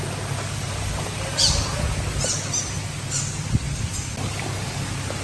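Steady spray of pool water fountains with a low hum underneath. Four short high chirps come between about one and a half and four seconds in, and a single soft knock just before the last one.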